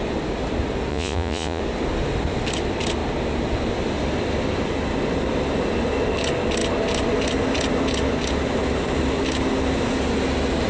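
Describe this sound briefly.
Class 37 diesel-electric locomotive's English Electric V12 engine running as it approaches hauling a rail head treatment train, over the steady hiss of its high-pressure water jets spraying the rails.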